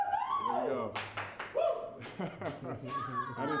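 A man's voice in high-pitched exclamations without clear words, with a quick run of about five sharp hand claps about a second in.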